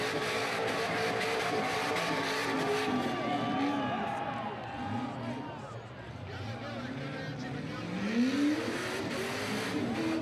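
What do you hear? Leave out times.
Rock bouncer buggy's engine held at high revs as it climbs a steep rock face.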